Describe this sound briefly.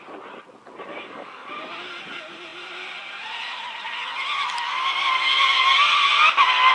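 Off-road rally car driven flat out across a dirt field.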